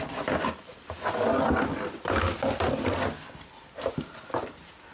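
A coiled plastic-jacketed heating cable being lifted out of its cardboard box and handled. It rubs and rustles, with a quick cluster of clicks and knocks in the middle, the sharpest about two and a half seconds in, then a few lighter clicks.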